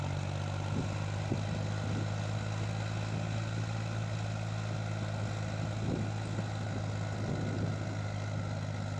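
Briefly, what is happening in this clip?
Ford 3630 tractor engine running steadily under load as it drives a Shaktiman rotavator through the soil.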